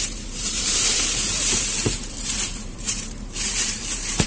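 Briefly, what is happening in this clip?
Thin plastic carry bags rustling and crinkling in irregular bursts as they are handled.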